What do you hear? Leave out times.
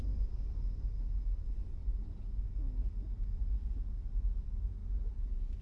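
Steady low rumble of a car's engine and tyres heard from inside the cabin while it drives.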